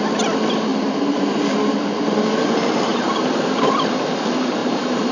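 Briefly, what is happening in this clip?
Steady road noise and engine hum heard from inside a car driving through a road tunnel, the tunnel walls making it loud and enveloping.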